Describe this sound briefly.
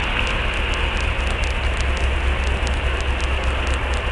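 Steady low rumble of a passenger ferry's machinery under way, with a noisy wind-like rush over it.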